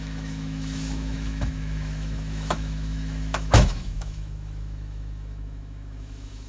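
Subaru Sambar's small four-cylinder engine idling steadily, heard from inside the cab. A few light clicks, then one sharp knock about three and a half seconds in.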